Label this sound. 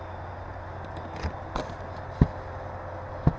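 keyboard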